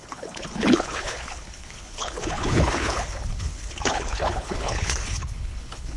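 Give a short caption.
Kayak paddle strokes splashing and water sloshing against the hull in irregular bursts, over a steady low rumble.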